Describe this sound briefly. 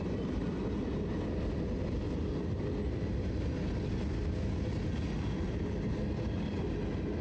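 Freight train of covered hopper cars rolling past close by: a loud, steady rumble of steel wheels on rail.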